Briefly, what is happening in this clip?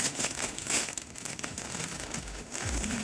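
Plastic wrapper bag of Sun Rice chocolate bars crinkling as hands open it and shake the individually wrapped bars out. Irregular crackly rustling.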